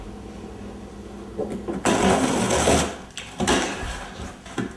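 A cardboard box being torn open: two harsh ripping strokes of tape and cardboard, the first about a second long starting two seconds in, the second shorter a moment later.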